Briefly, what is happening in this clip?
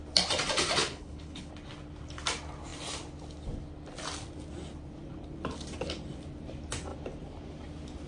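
Close-up eating sounds: chewing and mouth noises, with wooden chopsticks and a wooden spoon clicking and scraping against metal lunchbox containers.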